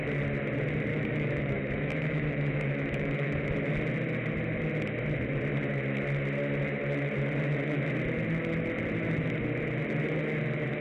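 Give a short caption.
Y6 hexacopter's electric motors and propellers running in flight, heard from the onboard camera as a steady, loud buzz whose pitch wavers slightly as the motors adjust speed.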